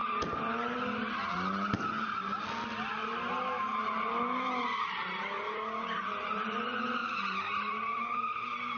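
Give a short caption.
A car doing donuts.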